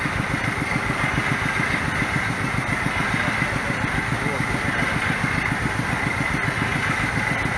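Engine of a small water-well drilling rig running steadily with a fast, even chugging as the rig drills. Water splashes and sprays out around the drill pipe at the borehole.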